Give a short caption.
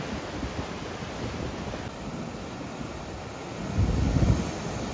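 Sea surf breaking and washing over coastal rocks: a steady rushing wash of water.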